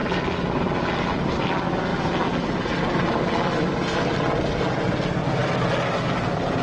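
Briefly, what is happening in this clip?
Sikorsky S-92 search-and-rescue helicopter flying low overhead, its rotors and turbines running loudly.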